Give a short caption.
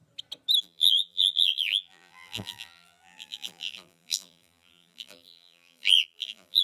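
Silver-eared mesia calling: repeated short, clear whistled phrases alternating with fast rattling trills.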